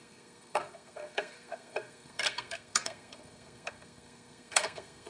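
Hand tools clicking and clinking on metal as an open-end wrench and a torque wrench are fitted onto the rocker pivot and jam nut of a small engine's valve gear. The clicks come irregularly, with a sharper one near the end.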